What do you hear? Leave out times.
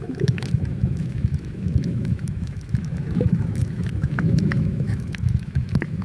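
Underwater ambience picked up by a submerged camera.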